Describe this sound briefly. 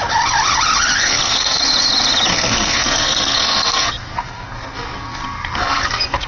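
High-pitched whine of a radio-controlled rock crawler's small electric winch motor hauling the truck up a rocky slope.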